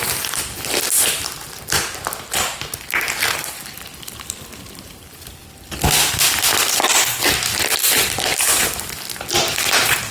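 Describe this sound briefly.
Hands kneading and squeezing a large lump of glossy slime mixed with foam beads, giving an irregular run of wet, sticky crackles and clicks.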